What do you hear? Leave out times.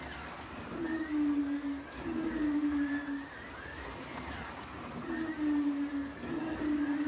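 Several slot cars lapping the track, their small electric motors whining continuously.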